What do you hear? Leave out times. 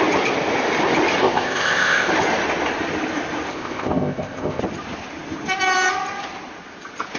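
KA Bandara YIA airport train approaching and passing close by, its running noise building steadily into a loud rush of wheels on rail.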